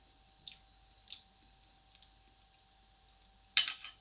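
A person eating: soft chewing with a few light clicks of a fork against a plate, and one louder, short, rasping noise near the end.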